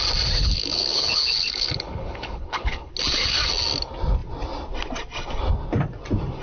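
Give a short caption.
Spinning reel's drag screaming as a hooked fish pulls line off.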